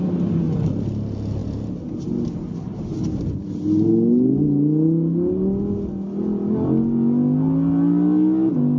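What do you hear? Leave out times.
Sports car engine heard from inside the cabin under hard driving.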